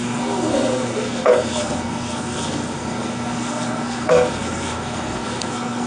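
Blackboard eraser wiping a chalkboard, with two sharp knocks about three seconds apart, over a steady low hum.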